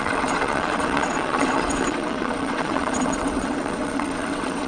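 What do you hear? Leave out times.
Mountain bike rolling along a gravel dirt road: steady tyre noise on the loose gravel, with faint ticks and rattles from the bike.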